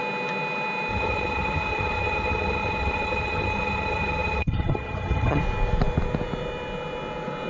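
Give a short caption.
Hot-air soldering gun on a BGA rework station blowing steadily, a constant whining drone of its fan, while the laptop motherboard preheats for a GPU chip replacement.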